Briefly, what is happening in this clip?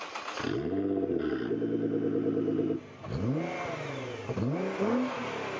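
2014 Nissan GT-R's 3.8-litre twin-turbo V6 exhaust, heard in turn on the stock system and on a catless straight-pipe Armytrix system. The car is revved hard from standstill again and again, each rev a sharp rise and fall in pitch.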